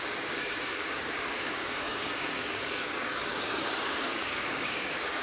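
Laifen Swift high-speed brushless-motor hair dryer with its concentrator nozzle fitted, blowing steadily: an even hiss of air with no change in pitch or level.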